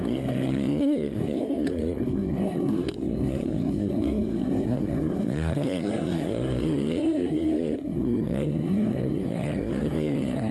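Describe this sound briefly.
Motocross bike engine heard close up, revving hard and continuously rising and falling in pitch as the throttle is worked and gears change through the ride, with a few brief drops in loudness.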